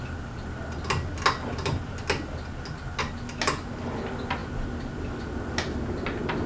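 Sharp, irregular clicks from a Hunter Silent Breeze ceiling fan's pull chain and switch as a hand works the chain, over the fan's steady motor hum and blade whoosh. The running sound grows louder in the second half, as the fan changes speed.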